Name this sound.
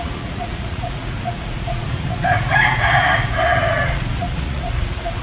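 animal call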